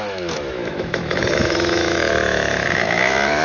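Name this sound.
motorcycle engine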